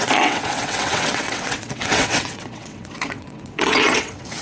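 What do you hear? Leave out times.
Plastic courier mailer and clear polybag crinkling and rustling in the hands while a bagged cycling jersey is unwrapped, with irregular sharp crackles.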